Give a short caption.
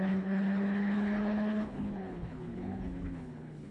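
Peugeot 106 rally car's four-cylinder engine revving hard through a cone slalom, its pitch rising and dropping again and again as the driver lifts, brakes and accelerates between the cones. The sound jumps abruptly in loudness a few times as the recording cuts between shots.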